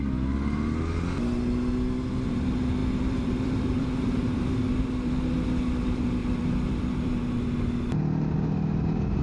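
Motorcycle engine pulling up through the revs for about a second and a half, then running at a steady pitch. Near the end its note drops to a lower steady pitch.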